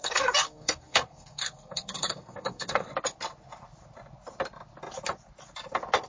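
Irregular metal clicks and clinks of bolts, washers and a hand wrench as the nuts are fitted and tightened on the steel handle mount of a lawn mower jack, with a louder metallic rattle near the end.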